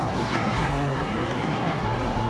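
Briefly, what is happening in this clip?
Double-stack container train's well cars rolling past.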